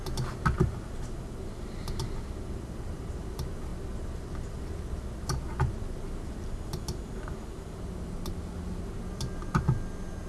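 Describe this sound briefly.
Computer keyboard keystrokes and mouse clicks, faint and scattered at irregular intervals, over a low steady hum.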